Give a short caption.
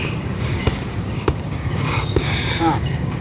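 Boxing gloves punching handheld focus mitts: about a dozen sharp slaps at irregular intervals, some single and some in quick pairs.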